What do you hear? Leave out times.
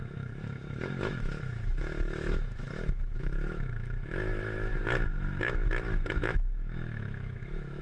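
Honda ATC 70 three-wheeler with a 140 cc four-stroke engine being ridden hard over a rough dirt track, the engine revving up and dropping back, with frequent knocks and rattles from the bumps.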